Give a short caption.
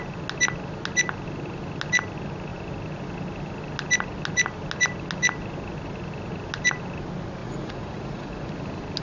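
Airon ProCam 4K action camera's key beeper giving short high beeps, one per tap on the touchscreen menu arrows, as the exposure value is stepped up. The beeps come in quick runs, often in pairs.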